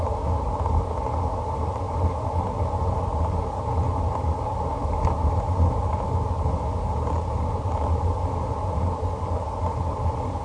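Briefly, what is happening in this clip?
Steady wind rumble on a bike-mounted action camera's microphone.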